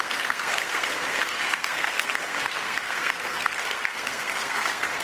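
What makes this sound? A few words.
applause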